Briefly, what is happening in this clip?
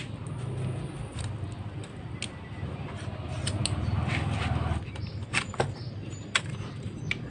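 Scattered sharp metallic clinks of hand tools, a wrench and a feeler gauge, being handled and set down on the cylinder head of a Honda Vario 110 engine during valve clearance adjustment, over a steady low hum.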